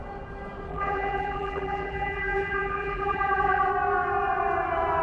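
Civil defence air raid siren wailing in several steady tones. A louder, higher tone joins about half a second in and slowly falls in pitch over the last few seconds.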